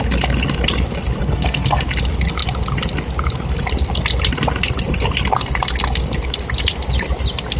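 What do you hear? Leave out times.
Steady rain falling, with many short sharp drips and taps scattered through it.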